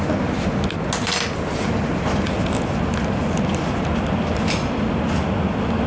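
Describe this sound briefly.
Steady low room hum.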